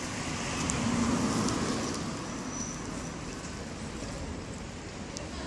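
Street traffic noise, swelling briefly about half a second in as if a vehicle passes, with a few faint sharp clicks.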